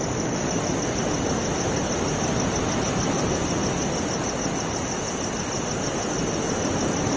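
Crickets chirping in a fast, even pulse, over a steady wash of ocean surf.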